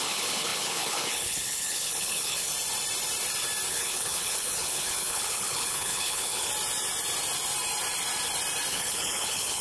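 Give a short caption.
Band sawmill blade cutting lengthwise through a teak log, a steady loud hissing saw noise over the running machine.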